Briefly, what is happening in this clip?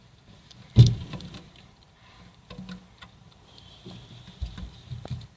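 Hamster moving about in paper bedding and nibbling, irregular small clicks and rustles.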